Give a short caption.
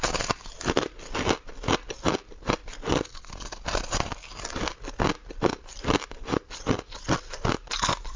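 Close-miked biting and chewing of crushed ice.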